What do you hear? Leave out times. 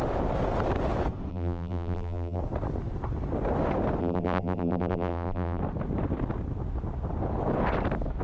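Wind rushing over a camera mounted outside a moving 2002 Dodge Ram pickup, with the truck's engine and tyre noise underneath.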